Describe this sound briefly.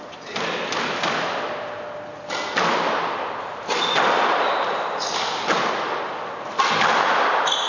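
Squash rally.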